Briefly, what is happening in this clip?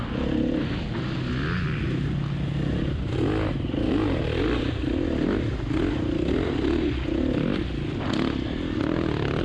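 KTM EXC 250 F enduro bike's single-cylinder four-stroke engine running under load, its pitch rising and falling with the throttle, with scattered knocks and clatter from the bike over rough ground.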